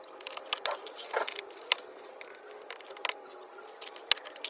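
Sharp, irregular plastic clicks and taps as push-in trim clips on a Mitsubishi Pajero's wheel-arch liner are prised and popped loose with a small hand tool, the loudest click near the end.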